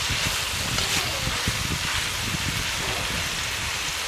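Beef strips, bell peppers and onion sizzling in a nonstick frying pan, a steady hiss, with a wooden spoon stirring and knocking through them for the first few seconds.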